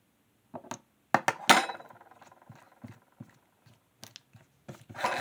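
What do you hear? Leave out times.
Handling a lump of slime on a tabletop with a metal spoon and hands.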